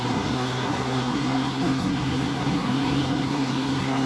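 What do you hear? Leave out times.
Hino Ranger dump truck's diesel engine labouring up a steep climb, barely able to pull, growing louder as it nears and passes.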